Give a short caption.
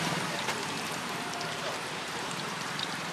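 Samosas deep-frying in a large kadai of hot oil: a steady sizzle with small crackles.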